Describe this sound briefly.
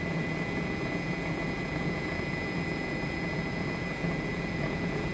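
Helicopter engine and rotor running steadily, an even rushing noise with a constant high whine.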